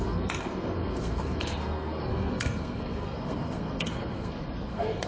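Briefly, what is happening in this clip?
Badminton rackets striking a shuttlecock in a rally.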